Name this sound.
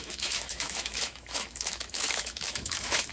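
plastic bag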